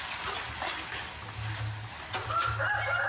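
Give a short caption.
A metal ladle and spatula scraping and clinking against a steel wok as meat is stir-fried, with a light sizzle underneath.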